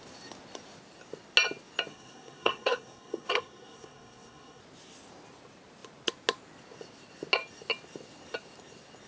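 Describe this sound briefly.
Sharp clinks and taps of hard objects against a glossy, hard work surface while flour-dusted dough is pressed and rolled out. They come irregularly, in small clusters of two or three.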